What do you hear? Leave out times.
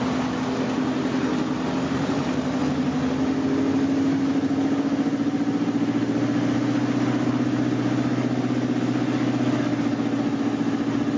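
Piper PA-18 Super Cub's air-cooled flat-four engine during the pre-takeoff run-up, heard from inside the cabin. It runs steadily.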